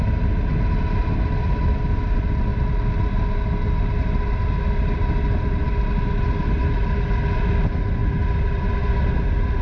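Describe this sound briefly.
Triumph Thunderbird LT's 1700 cc parallel-twin engine running at a steady road speed, its note holding level, under heavy wind and road rumble on a camera mounted low by the front wheel.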